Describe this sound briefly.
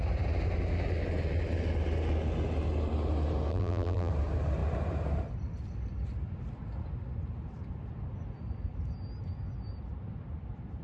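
Two helicopters flying low past.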